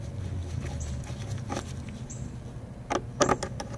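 A flathead screwdriver turns the worm screw of a metal hose clamp on an intake air hose to loosen it. It gives a few faint scrapes and short clicks, which come closer together near the end, over a low steady hum.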